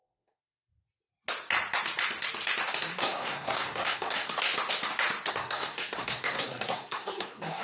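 A small audience applauding, starting suddenly about a second in after a brief silence, with children's voices over the clapping.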